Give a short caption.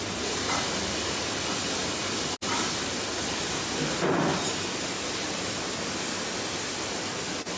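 Steady hiss of marinated paneer sizzling in a frying pan on the gas stove.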